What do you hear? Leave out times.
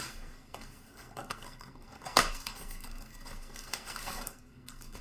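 Cardboard blaster box of hockey card packs being opened and its packs handled: scattered light clicks, taps and rustles.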